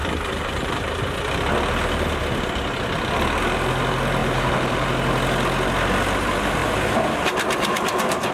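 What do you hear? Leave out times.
Tractor-powered wood chipper running steadily together with the tractor's engine, with several short crackling bursts as branches are fed in and chipped.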